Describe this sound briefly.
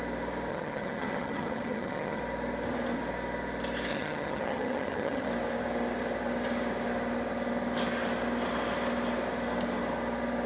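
Powered angle-bar bending machine running with a steady hum, with occasional sharp metal knocks as the steel bar is worked.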